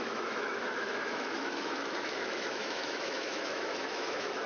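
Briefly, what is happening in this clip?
G-scale model train running along its track with a steady clatter of wheels on rail.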